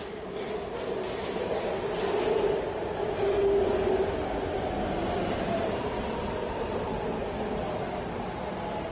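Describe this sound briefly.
Subway train running.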